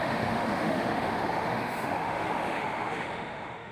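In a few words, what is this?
train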